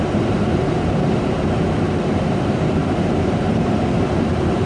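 Steady low background hum of room air handling, with no distinct events.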